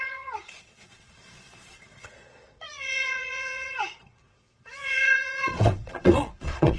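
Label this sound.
cat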